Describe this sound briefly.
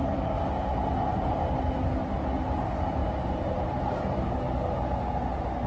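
E231 series 800 electric commuter train running at speed, heard from inside the car: a steady rumble of wheels on rail with the held tones of its original, unrefurbished VVVF inverter traction drive, which shift in steps.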